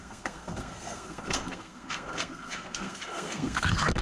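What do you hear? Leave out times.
Rustling and brushing of a fabric horse rug being handled on a pony, with shuffles and light knocks.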